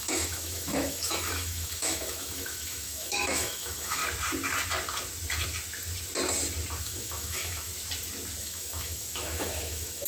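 Scattered light metallic clinks and knocks against a steel pot as fried puris are pressed down into sugar syrup, with a sharper clack near the end.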